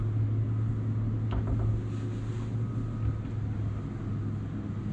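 Steady low hum of the yacht's onboard machinery running below decks, with a single light knock about one and a half seconds in.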